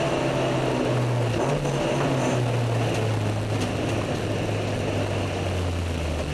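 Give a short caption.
Honda K20 inline-four with an aftermarket cat-back exhaust, heard from inside the car's cabin as the car slows.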